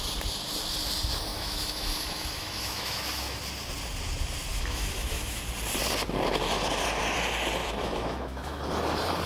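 A homemade zinc–sulfur flash-powder firework's fuse hissing and spitting sparks. About six seconds in comes a loud burst of noise as the powder flashes off, and a second burst follows near the end.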